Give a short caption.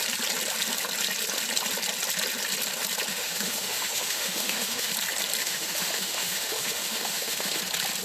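Water from a stone sculpture fountain splashing steadily into its basin.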